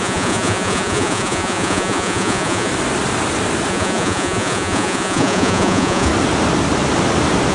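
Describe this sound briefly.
Tomara Waterfall's cascades pouring over rock in a dense, steady rush of water.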